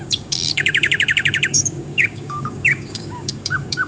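Small birds chirping: many short rising and falling chirps, with a fast trill of about fourteen notes a second about a second in. Under them, the faint crackle of fish shallow-frying in oil.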